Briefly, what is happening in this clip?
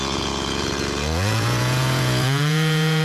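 Two-stroke chainsaw cutting wood, held at full throttle for long stretches.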